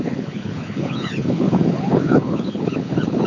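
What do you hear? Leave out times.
Steady surf and wind noise on the beach.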